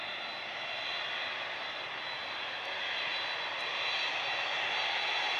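General Electric CF6 turbofans of a Japan Airlines Boeing 767 running: a steady jet roar topped by a shrill, high-pitched whine, the 'kin-kin' sound typical of the CF6, growing a little louder about three and a half seconds in.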